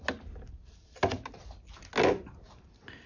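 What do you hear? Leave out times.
Packing tape being peeled off a hard glossy plastic cover, giving a few sharp crackles and plastic ticks.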